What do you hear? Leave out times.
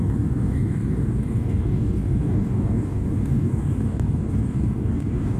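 Steady low rumble of a passenger aircraft's cabin in flight on its landing approach: engine and airflow noise heard from a passenger seat.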